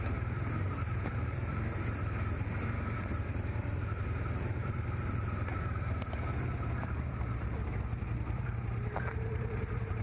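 Can-Am Commander side-by-side's engine running steadily at low speed as it crawls over snow and mud, a constant low rumble with a thin steady whine coming in about eight and a half seconds in.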